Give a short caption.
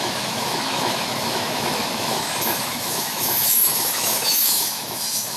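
WAP7 electric locomotive sounding two long horn blasts.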